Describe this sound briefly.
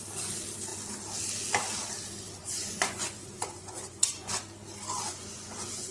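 A spatula stirring and breaking up eggs in a sizzling tomato-onion masala in a kadai, with irregular sharp clicks and scrapes of the spatula against the pan over a steady sizzle.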